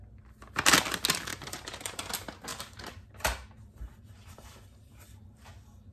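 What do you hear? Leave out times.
Plastic bag of chopped pecans crinkling and rustling as it is handled.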